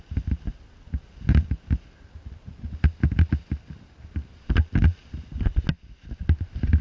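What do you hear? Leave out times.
Wind buffeting the pilot's camera microphone.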